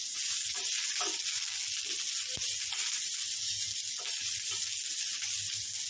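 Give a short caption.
Sliced onions sizzling in oil on a flat griddle (tawa), with a wooden spatula scraping the pan as they are stirred and a couple of sharp clicks of the spatula against the metal.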